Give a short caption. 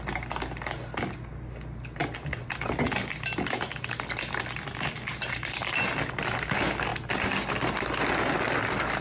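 Plastic food packets crinkling and rustling as they are handled and opened over a dinner plate, with scattered clicks and clinks of a utensil against the plate.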